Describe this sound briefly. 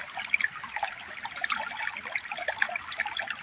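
Shallow stream trickling and babbling over stones, a steady sound full of fine crackles.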